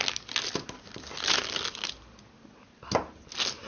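Baking paper crinkling and rustling in irregular bursts as cured pink silicone putty molds are peeled off it, with a quieter pause of about a second followed by two short crinkles near the end.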